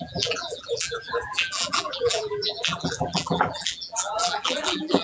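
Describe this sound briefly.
Close-up mouth sounds of a man eating papaya by hand: an irregular run of sharp, wet lip smacks and chewing clicks.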